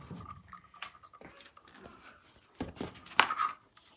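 Plastic filter housings of a Culligan AC-30 reverse-osmosis drinking water unit knocking and clicking as the unit is lifted out and handled, with a sharp knock about three and a half seconds in.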